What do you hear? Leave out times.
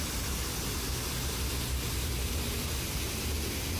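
Steady rushing noise of water pouring down the sloping concrete walls of a city river channel, with an uneven low rumble underneath.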